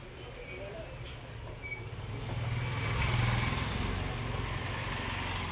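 A motor vehicle passing: a low engine rumble that swells to its loudest about three seconds in and then fades away.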